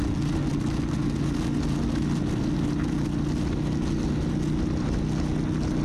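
Motorcycle engine running loudly and steadily at a held speed, with a broad rushing noise over it.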